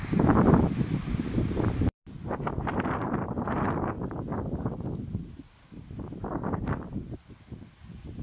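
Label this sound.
wind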